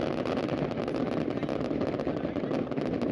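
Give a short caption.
Fireworks going off: a continuous dense crackling and hiss from fountains and crackling star effects.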